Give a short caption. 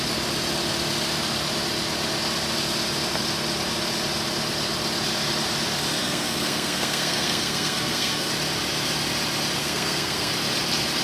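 Air-conditioning units running, a steady mechanical drone with a low multi-tone hum under a broad whoosh of fan noise.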